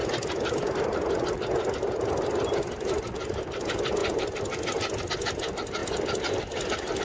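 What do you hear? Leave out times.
Steam traction engine working under load pulling a plow.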